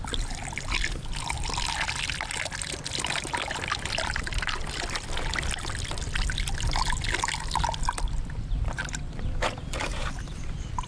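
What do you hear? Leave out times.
Water pouring in a thin stream and trickling and splashing over a gutted stingray as it is rinsed and its innards are pulled out by hand.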